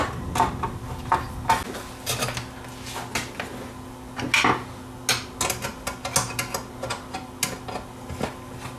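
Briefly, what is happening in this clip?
Screwdriver and small screws clicking and clinking against a tuner's sheet-metal chassis as its grounding screws are driven back in: scattered, irregular light metallic taps and clicks.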